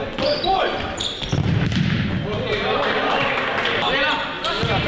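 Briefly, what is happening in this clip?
Futsal game sounds in a sports hall: players' shouts and voices mixed with repeated thuds of the ball being kicked and bouncing on the hard court floor.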